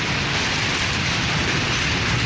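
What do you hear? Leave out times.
Heavy rain falling steadily on a paved concrete courtyard, an even hiss of drops splashing on the wet ground.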